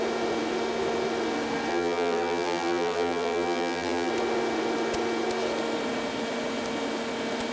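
Electric motor and propeller of a battery-powered FPV model plane running steadily in flight, heard through a microphone on board. A wavering whistle of wind rises and falls in pitch over it and dies away about six seconds in.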